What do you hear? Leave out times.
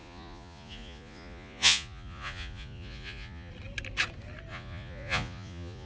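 Dry firewood knocking and snapping as it is broken and laid into a clay stove: about six sharp, separate knocks.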